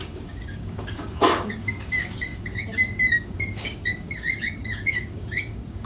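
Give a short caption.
Dry-erase marker squeaking on a whiteboard as it is drawn in many short strokes.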